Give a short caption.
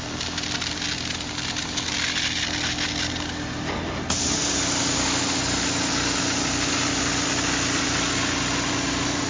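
Janilink carpet extractor working a carpet: the machine's motor hums steadily throughout.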